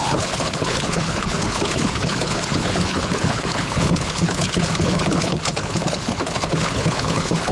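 Dense, continuous splashing and churning of shallow pond water as large pangas catfish thrash while being grabbed by hand from a net.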